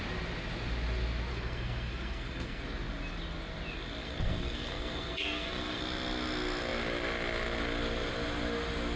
Xinshan St., Xihu Township - In the square of the temple
In the square of the temple, Traffic sound, sound of the birds
Changhua County, Taiwan, 6 April 2017, 12:45